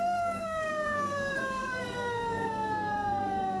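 A passenger launch's siren-type horn sounding over a steady low hum and the rush of water: one long held tone that rises briefly just after the start, then slides slowly down in pitch.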